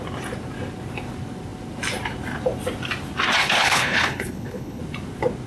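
Dry-erase marker writing on a whiteboard: light taps and short strokes, with a longer, louder scratchy stroke about three and a half seconds in.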